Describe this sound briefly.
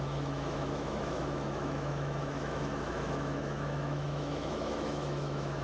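The Kawasaki FX-series 20-horsepower V-twin engine of a 48-inch eXmark Lazer Z zero-turn mower running steadily under way, with the cutting blades engaged. Its hum dips briefly a few times.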